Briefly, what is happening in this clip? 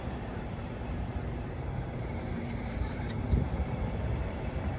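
Semi truck's diesel engine running at low speed as the truck crawls forward, a steady low rumble.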